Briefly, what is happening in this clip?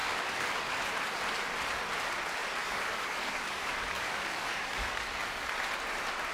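Concert audience applauding after an orchestral piece: steady, dense applause.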